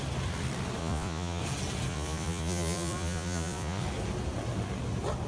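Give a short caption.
A group of motorcycles riding in the street, their engines running together in a loud, steady drone, with engines revving up in pitch a few times.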